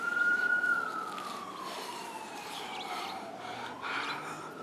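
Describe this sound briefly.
A siren-like wail.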